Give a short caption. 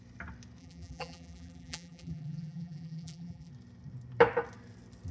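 Kitchen cookware and utensil noise.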